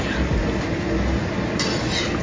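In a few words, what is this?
stirring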